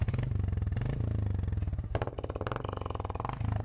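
Royal Enfield Classic 350 Reborn's single-cylinder engine heard at the exhaust, running with a fast, even train of exhaust pulses. It is revved twice: briefly about half a second in, and longer from about two seconds to three and a half.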